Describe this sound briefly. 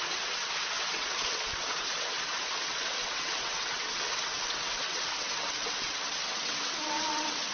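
A small waterfall spills in thin strands off a rock ledge and splashes onto wet rock below, making a steady, even hiss of falling water.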